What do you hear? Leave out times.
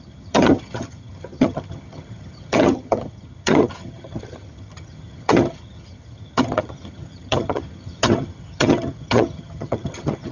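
Machete chopping into the husk of a young green coconut.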